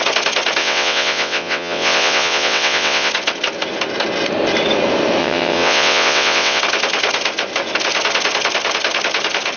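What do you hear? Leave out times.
A power hammer striking a glowing twisted steel-cable billet, forge-welding it into damascus, in rapid runs of blows broken by short pauses.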